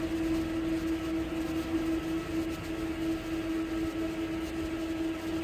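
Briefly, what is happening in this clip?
Electric fan humming steadily: one constant pitched drone with overtones, beside a charcoal grill.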